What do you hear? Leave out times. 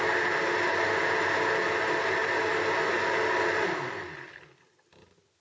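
Immersion hand blender running in a plastic jug, blending cream, eggs, cheese and cornflour into a smooth cheesecake batter.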